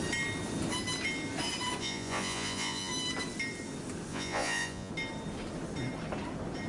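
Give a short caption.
Diesel switcher locomotive horn sounding for a grade crossing.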